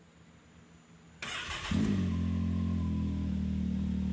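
Can-Am Maverick X3's turbocharged three-cylinder engine started with the push button: about a second and a half in the starter cranks briefly, the engine catches half a second later and settles into a steady idle around 1,500 rpm.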